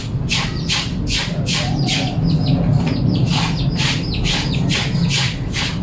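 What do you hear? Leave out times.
Laundry being scrubbed by hand in a tub.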